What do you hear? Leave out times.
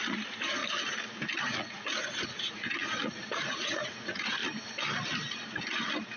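Paper rustling and crinkling in an uneven, continuous stream, with many short crackles, as sketchbook pages are handled and turned.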